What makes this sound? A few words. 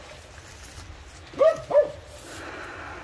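dog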